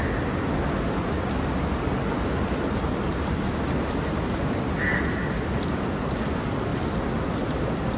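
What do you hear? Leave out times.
Steady rain falling.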